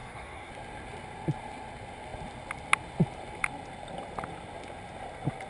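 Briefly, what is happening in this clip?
Muffled underwater noise picked up by a GoPro inside its waterproof housing.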